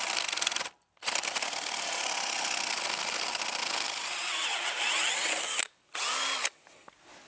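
Electric drill boring into a wooden post with a 1¼-inch spade bit: the drill runs for about a second, stops briefly, runs steadily for about four and a half seconds, stops, then gives one short burst before falling quiet.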